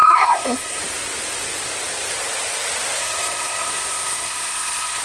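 A high voice calls out briefly at the start. Then vinegar fizzes on baking soda: a steady hiss of carbon dioxide bubbles foaming up.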